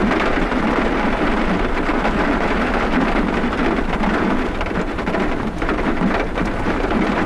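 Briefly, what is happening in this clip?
Rain hitting the roof of a car, heard from inside the car: a steady, dense patter of drops that neither builds nor eases.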